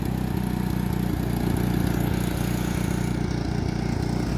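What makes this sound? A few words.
lawn tractor engine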